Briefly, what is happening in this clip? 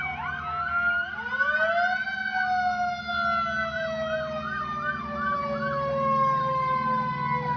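Several police car and fire truck sirens sounding at once: fast yelping sirens overlap slower wails that rise and fall.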